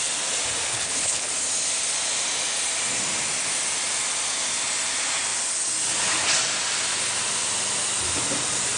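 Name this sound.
cutting torch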